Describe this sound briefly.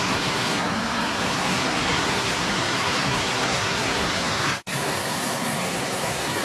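Steady rush of a waterfall pouring down a rocky cascade into a pool.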